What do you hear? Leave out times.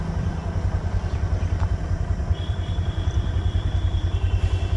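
Motorcycle engine running while riding, a steady low engine beat mixed with road noise.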